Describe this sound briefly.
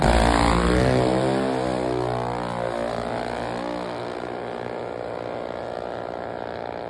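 Junior dragster's single-cylinder engine running steadily at the starting line.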